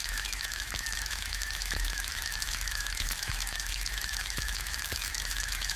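An egg frying in hot fat in a pan: a steady sizzle made of dense small pops and crackles as the bubbles in the white burst, with a low hum underneath.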